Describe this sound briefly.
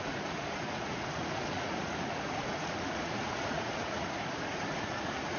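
Steady rushing of a shallow river running over rocks: an even, unbroken noise with no change in level.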